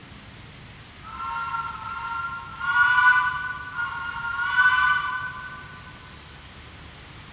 Wabash, Frisco and Pacific Railroad, Glencoe, Missouri, USA - Wabash, Frisco and Pacific Railroad
Recording of wind blowing through the trees and an airplane overhead followed by the mighty Wabash, Frisco and Pacific steam train. The Wabash, Frisco and Pacific Railroad operates steam locomotives on about a mile of 12 gauge track in the woods next to the Meramec River. It gives rides to small children and their parents who sit on the top of miniature train cars Sunday afternoons May to October (weather permitting). The railroad is closed for this season but this day the train was apparently taking out a group of teenage boys to help on track maintenance. They sat huddled on top of the last car. As they passed and just before disappearing back into the woods someone is heard asking, “You ok?” Immediately after this a projectile is detected striking the ground (0:37). Train whistle sounds at 0:57.
Missouri, United States of America, 31 October 2020, 15:05